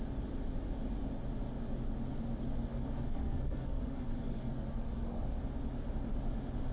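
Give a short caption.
Steady low rumble of a moving vehicle, engine and road noise, with a faint steady hum.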